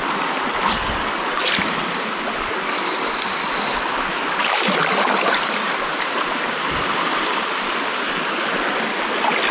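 Steady rush of flowing river water around a paddlecraft, with one louder splash about halfway through.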